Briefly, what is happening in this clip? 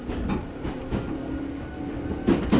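Tobu 10000 series electric train heard from inside a motor car as it accelerates from a station. The traction motors' whine rises in pitch, and the wheels clack over rail joints more and more often as speed builds.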